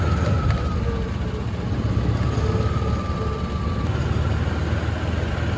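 Open Yamaha golf cart driving along a road, with steady low noise of wind on the microphone and tyres, and a faint steady whine over it.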